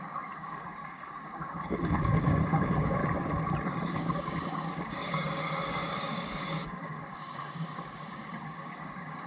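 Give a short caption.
Scuba diver breathing through a demand regulator underwater: a short hiss on each inhale and a longer bubbling rumble on each exhale.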